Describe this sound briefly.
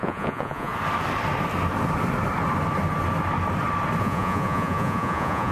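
Car driving at highway speed, heard from inside the cabin: a steady rush of road and tyre noise with a thin steady whine.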